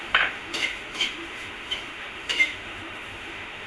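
Steel spoon stirring poppy seeds in melted ghee in a metal kadhai: a handful of irregular clinks and scrapes of spoon on pan, a few with a short metallic ring.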